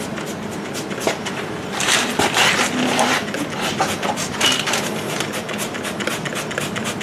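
Plastic trigger spray bottle squirting onto a rubber window seal in quick repeated pumps, each squeeze a short hiss. The pumps come thickest and loudest from about one and a half seconds in.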